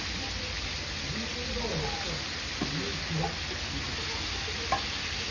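Pork offal and cabbage sizzling on a hot iron teppan griddle, a steady frying hiss, with one sharp knock about four and a half seconds in.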